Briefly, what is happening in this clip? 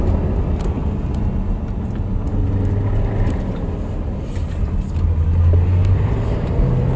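Chevrolet Camaro ZL1's supercharged V8 heard from inside the cabin, easing off and revving up again several times as the car slows and accelerates.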